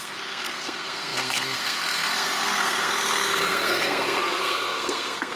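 A passing motor vehicle on the road, its engine and tyre noise swelling and then fading over a few seconds, with a few sharp metallic clicks from a key working a motorcycle's seat lock.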